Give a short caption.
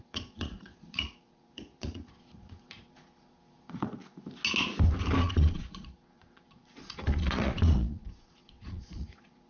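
Scattered clicks and knocks of a Farmall H battery-ignition distributor being handled and taken apart on a workbench.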